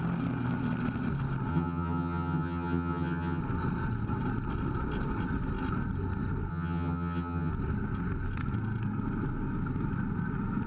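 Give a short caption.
Kawasaki KVF650 ATV's V-twin engine running steadily while riding.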